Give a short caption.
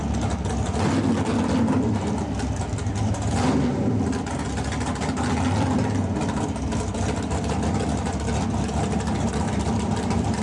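Naturally aspirated 598 cubic-inch Ford big-block V8 of a Pro Stock Thunderbird drag car running at idle after its burnout.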